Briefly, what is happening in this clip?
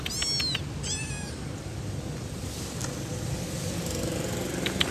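Young kitten meowing over and over: short, high-pitched calls that rise and fall, in runs with a couple of brief pauses. A low steady hum runs underneath.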